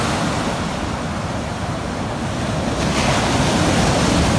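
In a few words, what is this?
ocean waves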